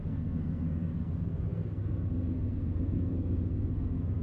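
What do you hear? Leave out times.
Exhaust of a 1969 Chevelle's small-block Chevy 350 V8, rebuilt with Vortec heads and a Comp Cams roller valvetrain, idling steadily as a low, even rumble on its first start.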